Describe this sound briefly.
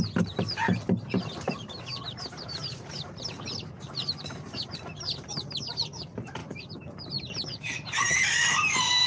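Day-old chicks peeping continuously: many short, high, falling peeps overlapping.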